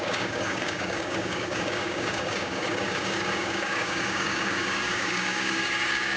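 Vitamix blender motor running steadily, its blade chopping celery stalks with no water added. Without liquid the pulp is thrown up onto the sides of the jar, away from the blade.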